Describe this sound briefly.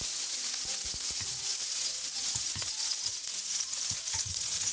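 Water sprinkled on a hot dosa pan (tawa), sizzling with a steady hiss and many small crackles as the droplets boil off. This is the sign that the pan is hot enough for the batter.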